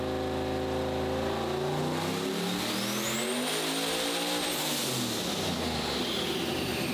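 Turbocharged Chevrolet Silverado pickup's engine on a tuning pull. The revs climb steadily for a few seconds with a turbo whistle rising over them, then fall away again as the whistle winds down.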